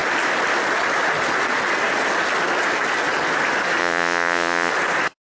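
Audience applauding loudly and steadily at the end of a lecture. The applause cuts off suddenly near the end.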